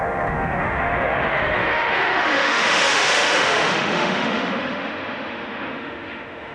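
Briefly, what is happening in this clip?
Formation of jet aircraft flying past.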